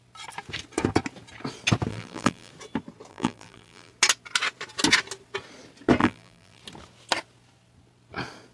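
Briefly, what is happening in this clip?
Cordless drill-driver run in a series of short bursts, backing screws out of a stove's sheet-metal base plate. Before that, sheet-metal panels are handled and rubbed together.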